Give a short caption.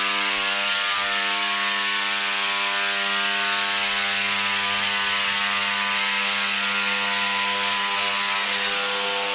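Handheld laser cleaner ablating the surface of a corrugated metal roof sheet: a hiss.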